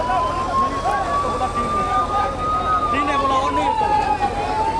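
Emergency vehicle siren wailing in a slow rise and fall: it climbs for about three seconds, drops for nearly two, then climbs again. Many people talk at once underneath it.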